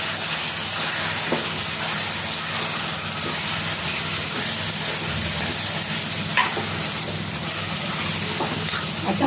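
Marinated chicken pieces and onions frying in oil in an aluminium kadhai, a steady sizzling hiss while they are stirred, with a few faint clicks of the spoon against the pan.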